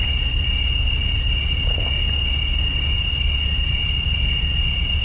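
Crickets trilling steadily at one high pitch, over a low steady background rumble.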